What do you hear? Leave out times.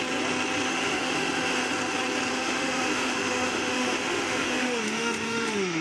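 Electric mixer grinder running steadily, its steel jar grinding onion, garlic, ginger, almonds and walnuts into a paste.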